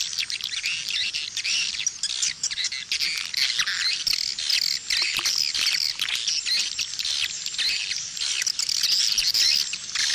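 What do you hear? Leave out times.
Swiftlet lure call: a dense, unbroken chatter of many swiftlets' high chirps and twitters. This is the 'outside' call played at a swiftlet house to draw swiftlets in.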